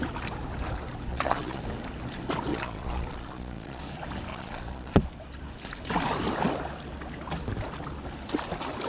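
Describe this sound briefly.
Kayak paddling: paddle strokes splashing in the water, with scattered sharp knocks.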